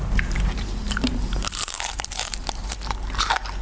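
Close-miked eating: chewing with a quick run of crisp crunches, thickest from about halfway in.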